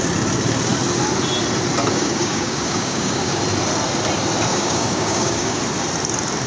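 Steady, loud din of a busy street food stall, with faint voices in the background. It cuts out for a split second near the start.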